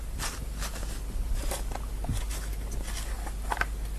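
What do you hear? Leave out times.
Plastic e-liquid bottle handled close to the microphone while its cap is worked: scattered small clicks, taps and crinkles of plastic.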